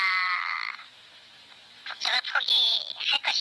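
A person speaking Korean in two phrases, with a pause of about a second between them.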